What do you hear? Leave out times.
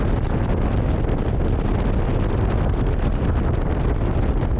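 Loud, steady rush of slipstream wind buffeting the camera microphone outside a jump aircraft in flight, mixed with the aircraft's engine noise.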